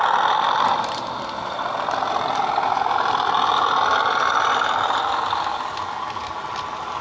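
Bachmann OO gauge class 37 model's DCC sound decoder playing the English Electric diesel engine under power through the model's small speaker, loudest in the first second as the locomotive passes, then fading as it draws its coaches away.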